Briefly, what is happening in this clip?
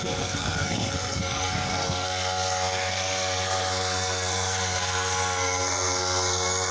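Small engine of a backpack power sprayer running steadily at a constant speed, driving the spray pump.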